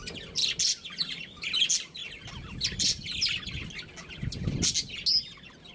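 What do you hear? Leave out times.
Budgerigars chirping and chattering without a break: many short, quick, overlapping chirps.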